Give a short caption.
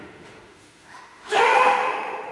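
Four sharp cracks from taekwondo strikes and stamps in pairs, echoing in a hall.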